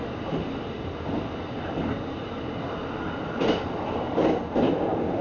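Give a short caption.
Kintetsu 23000 series Ise-Shima Liner electric express running along the line, heard from inside the front passenger cabin.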